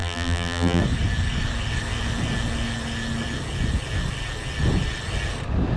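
Wind buffeting the microphone of a bicycle rider moving at speed: a dense low rumble that swells and dips unevenly. A faint steady hum joins about half a second in and fades about three seconds later.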